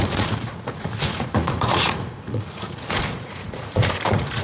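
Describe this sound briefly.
A sealed cardboard hobby box of 2023-24 Panini Phoenix basketball cards being torn open and its wrapped card packs pulled out: a string of irregular tearing, scraping and crinkling rustles with small thumps.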